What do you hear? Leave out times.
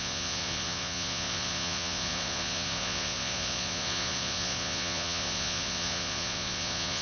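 Electric arc welding on a steel tractor wheel rim: a steady, continuous sizzling hiss as the centre is welded back into the rim.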